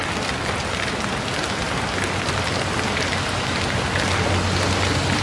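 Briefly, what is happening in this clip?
Steady rushing noise of a fast-flowing river in flood.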